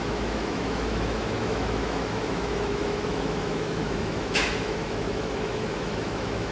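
Steady whirring drone of a large shop cooling fan, with a constant hum, and a single sharp tick about four and a half seconds in.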